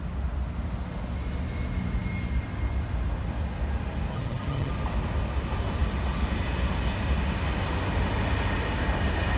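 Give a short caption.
Freight train of container and tank wagons rolling past, a steady rumble of wheels on rail.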